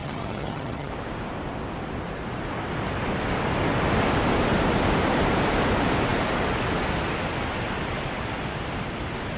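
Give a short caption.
Ocean surf breaking on a sandy beach.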